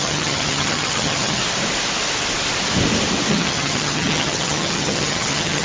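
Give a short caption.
Heavy rain falling as a steady hiss, with thunder rumbling low beneath it in several long rolling swells.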